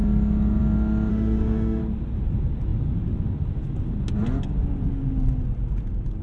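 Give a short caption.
Exhaust of a BMW E46 330xi's straight-six, with a muffler delete and aftermarket headers, heard from inside the cabin while driving.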